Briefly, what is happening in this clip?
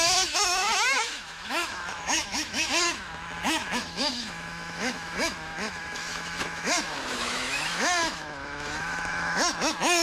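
Ultimate M5 3.5 cc glow engine of a Mugen MBX7R 1/8 off-road buggy running on the track. It revs up and drops back again and again, its buzzing pitch rising and falling with the throttle and settling into a steadier low note between bursts.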